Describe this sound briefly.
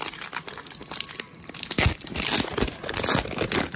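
Foil trading-card pack wrapper torn open and crinkled by hand.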